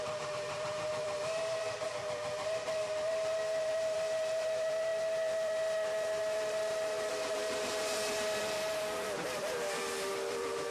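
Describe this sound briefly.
Tweetsie Railroad #12 steam locomotive working toward the listener.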